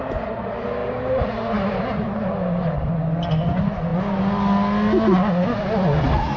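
A rally car's engine coming closer along the stage, its revs rising and falling through gear changes and growing louder, with sharp cracks about a half and one and a half seconds in.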